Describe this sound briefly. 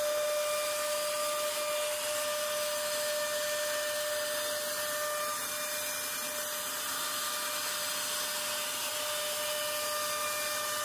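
CNC router spindle whining steadily while its bit carves a relief design into a wooden panel, with a hiss from the cut.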